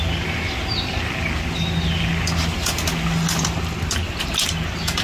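A run of sharp, irregular clicks over a steady low hum, with a few faint chirps in the first seconds.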